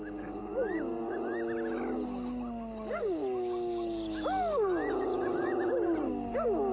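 Cheetah cubs calling at a kill: several overlapping whining calls that slowly fall in pitch, broken about five times by sharp yelps that swoop up and drop away.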